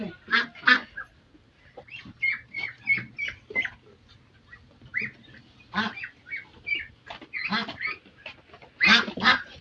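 Domestic waterfowl calling, several birds giving a run of short, repeated harsh calls; the loudest cluster comes about nine seconds in.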